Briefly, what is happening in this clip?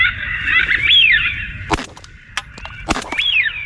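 Duck calls.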